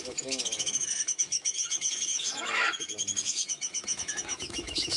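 A flock of caged cockatiels chirping and chattering in a fast, high-pitched, continuous chatter, with one sharper call about two and a half seconds in.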